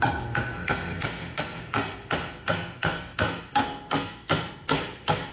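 Hammer blows on sheet steel in a steady rhythm, about three a second, each strike ringing briefly. The steel is being hammered to bend it by hand.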